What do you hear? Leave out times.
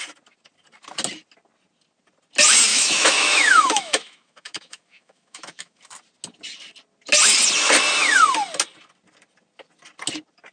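A DeWalt sliding compound miter saw making three short cuts through wood.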